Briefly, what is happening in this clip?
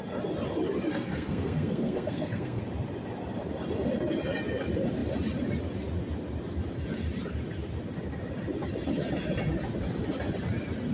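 Freight cars of a mixed train (tank cars and covered hoppers) rolling past close by.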